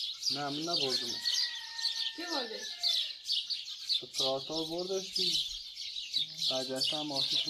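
Many small birds chirping nonstop, a steady high twittering chorus, with people's voices talking in short spells over it.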